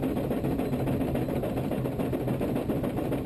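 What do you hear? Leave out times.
Case 110 hp steam traction engine running on a belt brake, its exhaust beating steadily from the stack.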